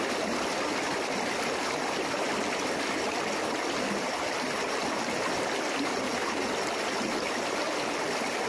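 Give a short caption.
Shallow stream flowing over rocks: a steady, even sound of running water.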